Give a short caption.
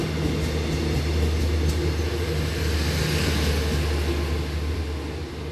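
Passenger coaches of a train rolling past close by, wheels running on the rails with a few clicks over joints.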